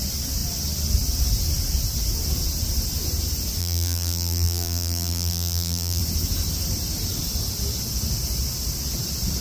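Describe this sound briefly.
Night insects chirring steadily outdoors, a continuous high-pitched drone, over a low background rumble.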